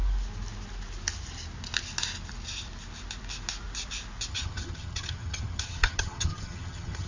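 A square sheet of origami paper being folded and creased by hand: a faint run of quick, crisp paper crackles and rustles, thickest through the middle.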